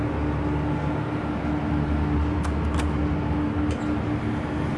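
Steady mechanical hum with one held tone, and a few sharp clicks about two and a half and three and a half seconds in.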